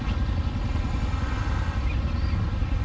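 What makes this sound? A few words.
motorcycle engine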